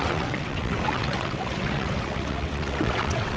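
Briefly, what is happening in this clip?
Rain falling on shallow floodwater.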